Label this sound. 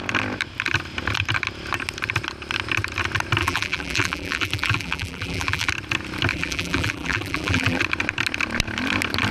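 ATV engine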